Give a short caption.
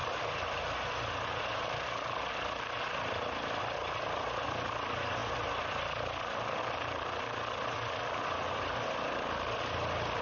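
Eurocopter EC155 (Airbus H155) helicopter in a low hover, its twin turboshaft engines, main rotor and Fenestron ducted tail rotor making a loud, steady whine and rush that holds the same pitch throughout.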